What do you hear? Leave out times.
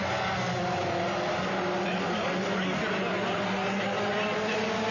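WISSOTA Mod 4 four-cylinder dirt-track race cars running at racing speed, their engine note rising and falling in long sweeps as the cars go down the straights and through the turns.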